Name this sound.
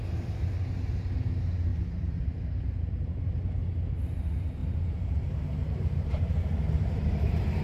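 engine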